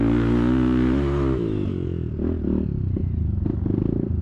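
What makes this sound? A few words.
motorcycle engine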